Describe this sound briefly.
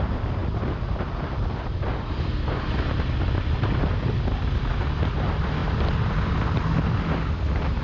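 Onboard sound of a TVS Apache RR310's single-cylinder engine running under way with wind and road noise, picking up speed.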